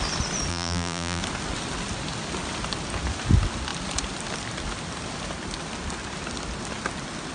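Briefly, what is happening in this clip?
Light rain pattering steadily on forest leaves, with scattered drips.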